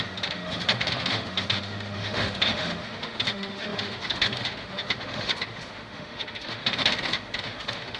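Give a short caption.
Wheel loader's diesel engine running, heard from inside the cab as the machine drives, its pitch rising and falling a little.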